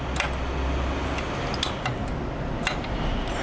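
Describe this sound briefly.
A wrench clinking against the front exhaust flange bolt as the old bolt is loosened and taken out: a scattering of sharp metallic clicks over a steady low rumble.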